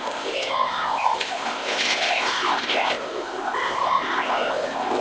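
Indistinct voices of people talking at a BMX track, with a short noisy rush about one and a half seconds in.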